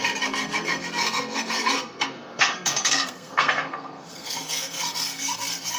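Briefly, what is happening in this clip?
Steel wire brush scrubbing in quick back-and-forth strokes over a fresh 6013-electrode weld bead on 14-gauge rectangular steel tube, clearing off the slag crust.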